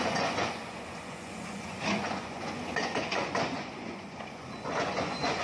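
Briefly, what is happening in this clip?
Hydraulic excavators working broken stone: diesel engines running under load, with repeated bursts of rocks clattering as the XCMG excavator's bucket digs the rubble and dumps it into a steel dump-truck bed.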